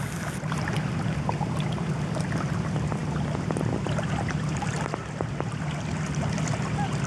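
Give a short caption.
Gentle seawater lapping and trickling around shoreline rocks, over a steady low hum.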